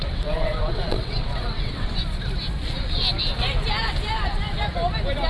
澎湖魚市場, Magong City - Walking in the fish market
Walking in the fish market
Magong City, Penghu County, Taiwan, 22 October 2014